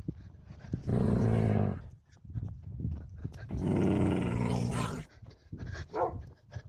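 A dog growling loudly, two long growls, about half a second in and again around three and a half seconds in, followed by shorter, uneven sounds.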